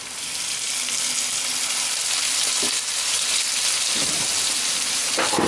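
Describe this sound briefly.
Shrimp and potato pieces sizzling in sauce in a frying pan while being stirred with wooden cooking chopsticks, which knock against the pan now and then.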